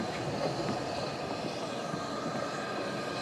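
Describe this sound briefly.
Class B1 4-6-0 steam locomotive and its carriages rolling slowly into a station.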